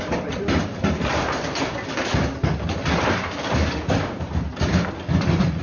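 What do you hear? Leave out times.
Table football play: a quick, irregular series of sharp knocks as the hard ball is struck by the figures and bangs against the table walls, with the metal rods clacking in their bearings.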